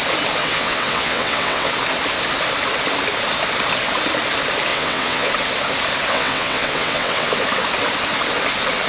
Hualong Ln., 埔里鎮成功里 - Headwaters of the river
Cicada sounds, Bird sounds, stream, Headwaters of the river
Zoom H2n MS+XY
Puli Township, 華龍巷, 8 June 2016